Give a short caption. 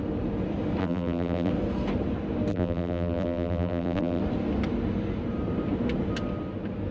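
Excavator's diesel engine and hydraulics running steadily, heard from inside the cab, with scattered sharp knocks and cracks as the bucket and thumb move broken wood debris.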